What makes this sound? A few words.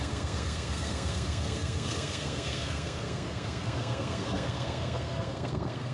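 train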